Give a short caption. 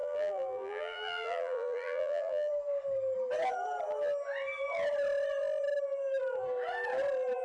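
Dogs howling in long, wavering, overlapping howls that go on almost without a break.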